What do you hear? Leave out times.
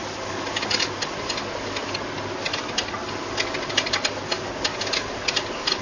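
Masala frying in oil in an aluminium pressure cooker on a gas burner, with a metal spatula scraping and clinking against the pan as it is stirred.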